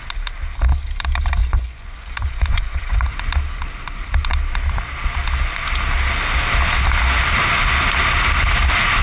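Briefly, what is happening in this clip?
Downhill mountain bike ridden fast, heard from a helmet camera: wind buffeting the microphone with a low rumble, tyres rushing over dirt and grass, and the bike rattling with frequent clicks and knocks over bumps.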